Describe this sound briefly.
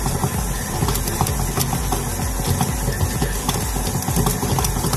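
KitchenAid stand mixer's motor running steadily as it kneads a stiff bread dough, with a steady hum and hiss.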